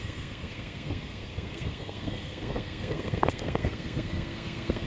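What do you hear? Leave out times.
Motorcycle engine running under way, its pitch rising and falling gently with speed, under heavy wind rumble on the microphone.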